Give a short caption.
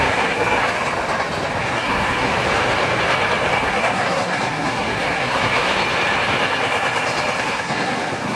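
Freight locomotive sounding its horn: two short toots.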